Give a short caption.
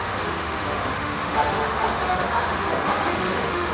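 KTM Duke 200's single-cylinder engine idling steadily, with faint voices in the background.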